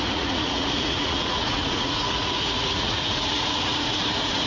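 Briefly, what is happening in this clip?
Freight trains passing: the low rumble of diesel locomotives and rolling cars dies away over the first two-thirds.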